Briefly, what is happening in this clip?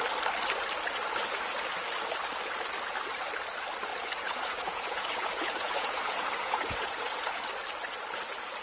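Steady rush of running, splashing water with three faint ticks spread through it.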